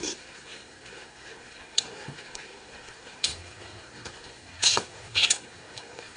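Close-up eating sounds of a person eating oxtail soup: a few short, wet mouth smacks and lip clicks while chewing and licking the fingers, with a low steady hum setting in about halfway through.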